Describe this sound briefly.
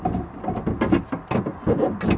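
Irregular clanks, knocks and rattles of metal and plastic parts being handled inside a stripped car door shell as the window regulator is worked in the door cavity.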